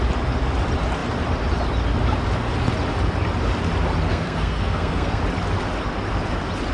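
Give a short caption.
River water flowing steadily over a low rumble.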